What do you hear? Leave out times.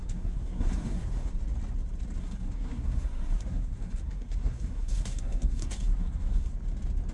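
Van driving slowly on a dirt and gravel road, heard from inside the cab: a steady low rumble of engine and tyres on the gravel, with a few brief rattles and clicks.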